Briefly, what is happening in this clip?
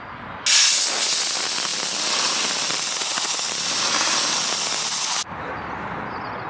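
Compressed-air blow gun blasting the foam pad of a dual-action polisher clean.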